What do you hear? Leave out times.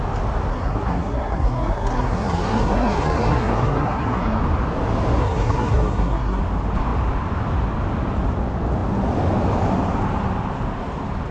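City street traffic and road noise heard from a moving bicycle, with a low rumble throughout.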